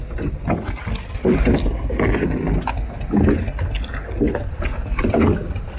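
Steady low rumble of a fishing boat at sea, with men's voices talking now and then.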